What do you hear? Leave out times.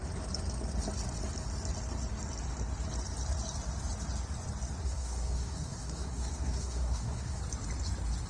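Fuel pouring steadily from a gas can's spout into a lawn mower's plastic fuel tank.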